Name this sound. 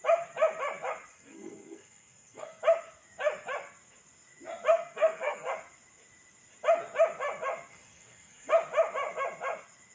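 dog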